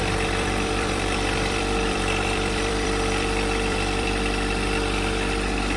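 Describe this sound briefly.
Compact tractor engine running steadily as the tractor drives along.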